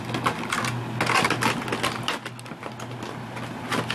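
Irregular clicking and rattling of a spring airsoft pistol being handled as its magazine is worked out, over a low steady hum.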